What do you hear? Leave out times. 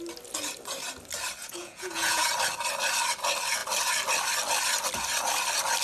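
Metal wire whisk stirring and scraping fast around a cast-iron skillet, beating a butter-and-flour roux that turns into a thick creamy sauce.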